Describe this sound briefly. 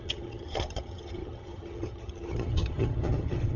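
Close-miked crunching and biting of chunks of freezer frost, scattered sharp crunches.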